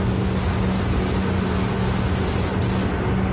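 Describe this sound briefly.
Gravity-feed compressed-air paint spray gun hissing as paint is sprayed onto a motorcycle fender in passes, the hiss cutting out briefly between trigger pulls several times, over a steady low hum.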